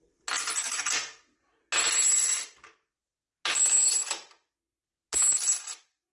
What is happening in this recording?
Sound effects > Objects / House appliances
OBJCoin Large, Drop, Spin Nicholas Judy TDC
A large coin dropping and spinning.